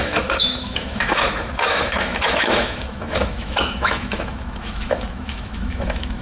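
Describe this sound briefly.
Mallet tapping the rear axle of a Honda Monkey through the wheel hub, spacer and swingarm.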